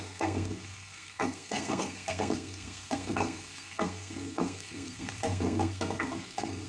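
Metal spatula scraping and knocking against a metal kadai, stirring chopped onions frying in oil, in repeated strokes over a steady sizzle. The onions are being fried in a little oil as the first stage of a tempering (oggarane).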